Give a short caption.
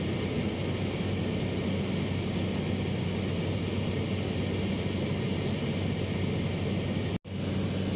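The engine and propeller of a single-engine propeller aircraft running with a steady drone in flight, heard from inside the cockpit.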